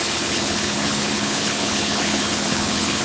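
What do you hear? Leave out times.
D&S Quicksilver touch-free rollover car wash running: its gantry sprays water over the car with a steady hiss, over a steady mechanical hum.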